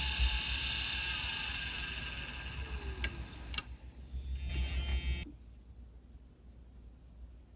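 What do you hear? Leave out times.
The platters of an opened Conner CP2045 2.5-inch hard drive spin with a steady whine and hiss.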